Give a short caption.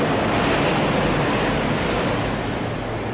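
Sotetsu electric commuter train pulling out over the station's points, its wheels running on the rails with a steady rail noise.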